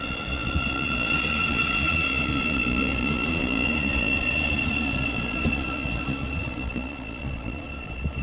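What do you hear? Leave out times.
Great Northern Class 717 electric multiple unit pulling into the platform and braking to a stop. A high electric whine sags slightly in pitch over the rumble of the wheels.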